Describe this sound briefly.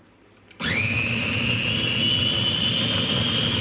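Silver Crest electric chopper's motor whirring its blades through boiled meat, run in two presses.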